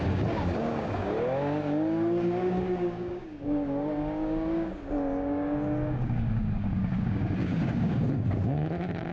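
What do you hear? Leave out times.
Several rally cars at full throttle, one after another, starting with a classic Porsche 911's air-cooled flat-six. The engines rev up and drop again and again through gear changes and lifts for corners, with short lulls between cars.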